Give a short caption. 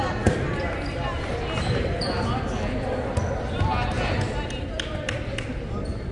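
A volleyball bouncing with sharp knocks on a hardwood gym floor, with a few short sneaker squeaks, over the steady chatter of players and spectators in a large reverberant gym.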